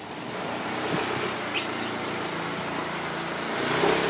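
Quad bike (ATV) engine idling steadily, growing louder and fuller about three and a half seconds in.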